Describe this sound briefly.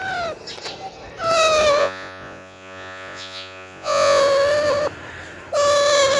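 Alexandrine parakeet giving four drawn-out calls. The first two slide down in pitch, and the last two are longer and held level.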